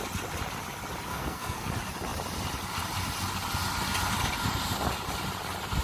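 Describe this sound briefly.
Kubota DC70 combine harvester's diesel engine running steadily under load as the machine cuts and threshes rice, heard from a distance, with wind buffeting the microphone in a gusty low rumble.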